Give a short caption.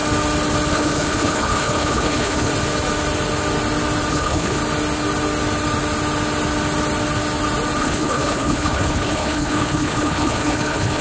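CNC band saw running, its narrow blade cutting a stepped profile into a wooden board: a steady machine noise with a constant hum.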